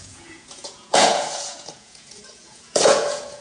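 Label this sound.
knock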